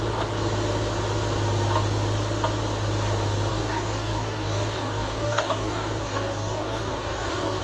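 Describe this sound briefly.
John Deere 4755 tractor's six-cylinder turbo diesel running steadily under load as it pulls a mounted plough through the soil, with a few faint clicks.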